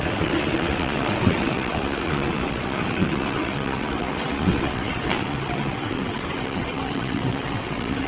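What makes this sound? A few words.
dump truck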